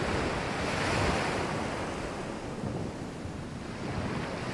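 Sea surf breaking and washing up the beach, with wind buffeting the microphone; the surf swells to its loudest about a second in, then eases off.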